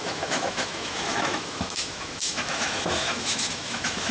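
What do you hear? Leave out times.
Light handling of wooden frame bars and a pen marking them: soft rubbing and scattered light clicks and taps.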